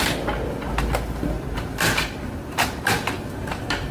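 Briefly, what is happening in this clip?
Irregular sharp plastic clicks and knocks as the bottom cover of an Acer laptop is fitted back on and pressed into place, over a low steady hum.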